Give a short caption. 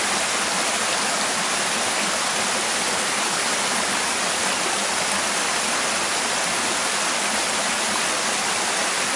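Mountain stream pouring over rock slabs in a small cascade: a steady, even rush of water.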